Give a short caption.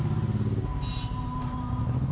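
Road traffic passing close by.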